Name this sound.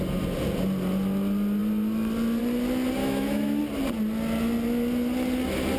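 car engine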